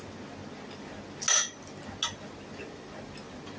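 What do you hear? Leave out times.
Close-up eating sounds: mouth clicks and smacks from chewing rice, and a metal spoon tapping and scraping in a ceramic bowl. A handful of separate sharp clicks over a quiet background.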